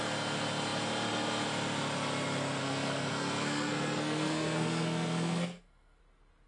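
Car engine revving hard and held high, its pitch creeping slowly upward, as the car is driven hard to get out of snow. The sound cuts off abruptly near the end.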